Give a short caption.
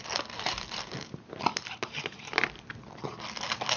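Miniature schnauzer wolfing down dry kibble from a stainless steel bowl: rapid, continuous crunching and chewing, broken by a couple of brief pauses.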